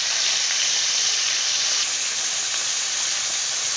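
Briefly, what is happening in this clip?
Fish frying in hot oil in a wok.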